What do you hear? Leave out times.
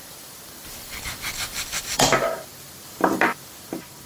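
Knife cutting through a modelling-clay tomato: a quick run of scraping strokes.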